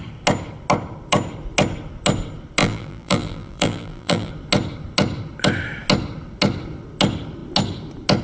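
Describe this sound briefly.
Hammer driving a nail into a wooden board.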